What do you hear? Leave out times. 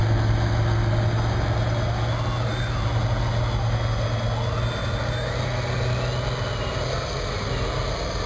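Ford 9000 tractor's turbocharged six-cylinder diesel running hard and steady under load while pulling a weight-transfer sled.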